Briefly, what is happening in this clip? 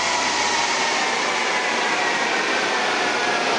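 LS1 V8 in a BMW E46 drift car doing a full-throttle pull on a chassis dyno: the engine runs at a steady speed.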